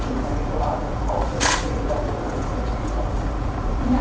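A camera shutter clicks once, sharp and brief, about one and a half seconds in, over low background murmur.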